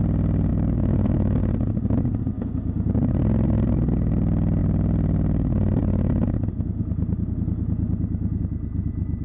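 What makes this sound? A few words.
motorcycle engine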